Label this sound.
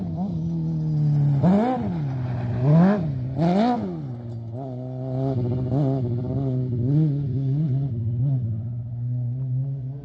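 go-kart engine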